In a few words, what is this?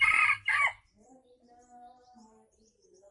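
rooster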